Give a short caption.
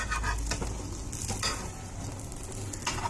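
Omelette frying in mustard oil in a non-stick pan, a steady sizzle. A flat spatula scrapes and knocks against the pan at irregular moments as the omelette is lifted and rolled.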